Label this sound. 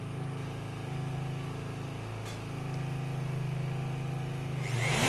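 electric drill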